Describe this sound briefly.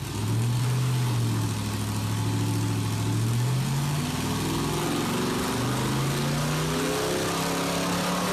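GM LS6 5.7-litre V8 from a Cadillac CTS-V running on an engine dyno through open exhaust stacks. It idles with a few quick revs.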